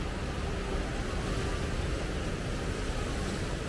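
Steady rushing noise of sea surf and wind, with a low rumble of wind on the microphone.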